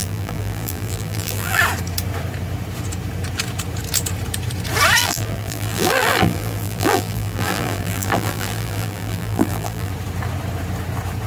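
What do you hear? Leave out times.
Nylon stuff sack rustling and black strap webbing sliding through a metal cinch buckle as the buckle is drawn out of the sack, in scattered short swishes with small clicks of the buckle.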